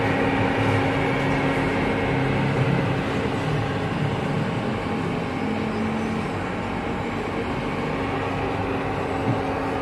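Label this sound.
machine hum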